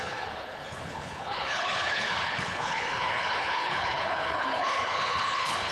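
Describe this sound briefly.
Volleyball rally in a gymnasium: the ball struck and bouncing a few times, under players and spectators calling and shouting in high voices, echoing in the hall.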